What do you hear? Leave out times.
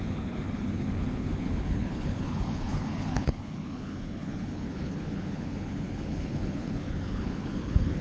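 Steady low rumble of outdoor wind noise on the microphone.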